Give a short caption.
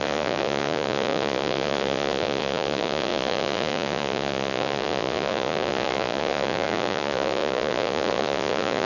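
Freight cars of a mixed freight train rolling past: steady wheel-on-rail noise with no pauses.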